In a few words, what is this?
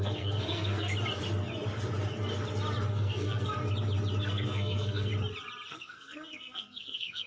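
chicks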